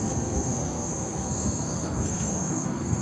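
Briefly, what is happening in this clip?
Night insects chirring in a steady, pulsing high trill.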